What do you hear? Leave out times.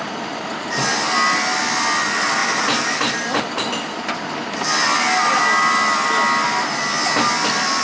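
People's voices talking on and off.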